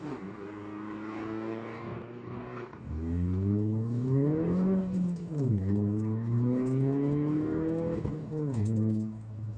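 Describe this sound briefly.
2012 Chevrolet Sonic's 1.4-litre turbocharged four-cylinder through a ZZP cat-back exhaust with no muffler, heard at the tailpipe under load. It pulls hard through three gears, the pitch climbing and dropping at each upshift, eases off to a lighter cruise.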